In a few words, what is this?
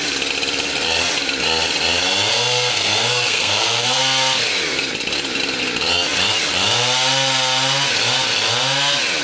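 chainsaw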